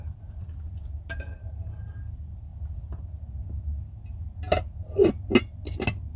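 Tableware being handled: a light click about a second in, then a quick run of four or five louder clinks and knocks near the end, over a low steady hum.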